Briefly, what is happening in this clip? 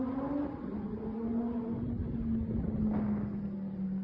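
Lamborghini Huracán Performante's naturally aspirated V10 revving in traffic.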